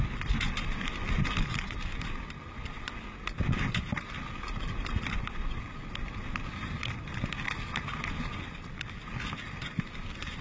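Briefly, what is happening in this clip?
Mountain bike riding fast down a dirt trail: tyres rolling on dirt, with frequent rattles and sharp knocks from the bike jolting over bumps.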